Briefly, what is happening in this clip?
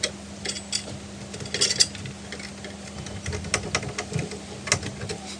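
Irregular small clicks, taps and rustles of stranded electrical cables being pushed into a power diverter's terminal block and a screwdriver working the terminal screws.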